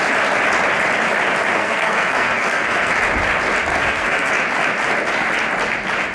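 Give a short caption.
Audience applauding.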